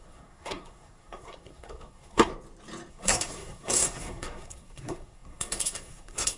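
Hand screwdriver turning screws into the metal electrode-holder plate of a Suburban NT-30SP RV furnace burner: irregular metallic clicks and short scrapes, the sharpest about two seconds in, with a second run of clicks near the end.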